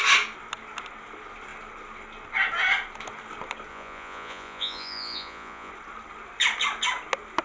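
Rainbow lorikeet bathing, flapping its wings and splashing in a shallow tub of water in three bursts, at the start, about three seconds in and near the end, over the steady hiss of running shower water. A short high chirp comes about five seconds in.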